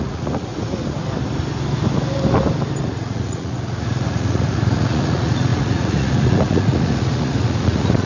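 Road traffic close by: a steady low engine drone with road noise and a few short knocks.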